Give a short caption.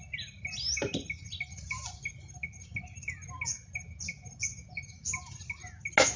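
Small birds chirping and trilling, with a handful of sharp knocks from a tool striking bamboo and wood.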